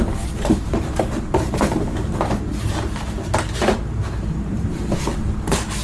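Trading cards and box packaging being handled on a tabletop: an uneven run of light clicks, taps and rustles, with a few sharper knocks.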